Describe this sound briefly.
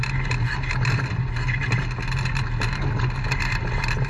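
Off-road vehicle engine running steadily at low speed, a constant low drone, with frequent small rattles and knocks as it crawls over a rough, rutted trail.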